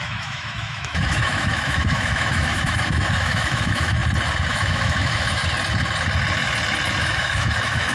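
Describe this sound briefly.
Massey Ferguson farm tractor's diesel engine running under load as it works across a field pulling a rear-mounted implement.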